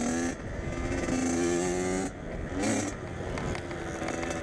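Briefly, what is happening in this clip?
Dirt bike engine revving hard under riding load, its pitch climbing repeatedly and dropping back as the throttle is rolled off and opened again between jumps and corners, heard up close from the rider's position.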